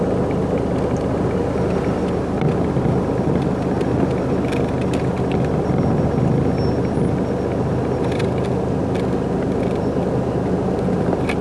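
Steady low hum of an idling vehicle engine against street noise, with one sharp click about two and a half seconds in.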